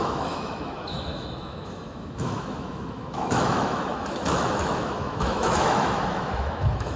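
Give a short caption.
Squash rally.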